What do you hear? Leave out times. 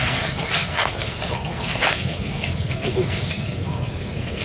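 Insects chirring in one steady high-pitched tone.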